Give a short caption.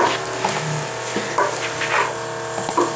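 Several Hexbug Nano vibrating toy bugs buzzing on a tile floor: a steady whine of many small vibration motors at slightly different pitches.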